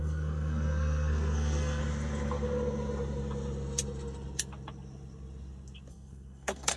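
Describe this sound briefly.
Vehicle engine running steadily, heard from inside the cab as a low hum.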